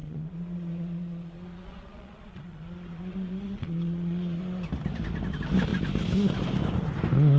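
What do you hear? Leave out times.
About 600 hp rallycross Supercars, a Citroen DS3 RX and a Volkswagen Polo RX, passing under hard acceleration. The engine note climbs and drops again and again as they rev up and shift.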